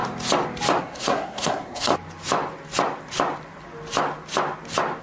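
Cleaver chopping an apple into small dice on a wooden cutting board: steady knocks of the blade on the board, about two and a half a second.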